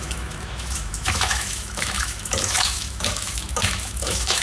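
Hand squishing raw chicken pieces through a thick wet yogurt-and-spice marinade in a glass bowl: irregular wet squelches, a couple a second.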